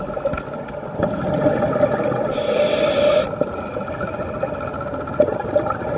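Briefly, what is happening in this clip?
Scuba diver breathing through a regulator at depth.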